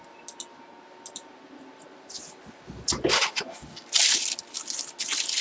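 Packaging being handled and torn open around an autographed baseball: a few faint clicks, then rustling, crackling bursts from about two and a half seconds in, louder over the last two seconds.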